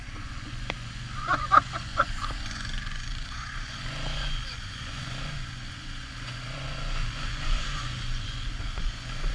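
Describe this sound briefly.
ATV (quad) engine running steadily as it rides along a rough dirt trail, a low drone throughout.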